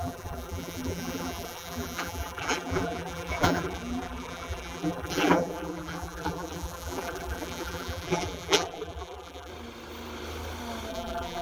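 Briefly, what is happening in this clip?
Caterpillar hydraulic excavator's diesel engine running steadily under load, with repeated sharp clanks and knocks as the bucket digs soil and drops it into a dump truck's steel bed.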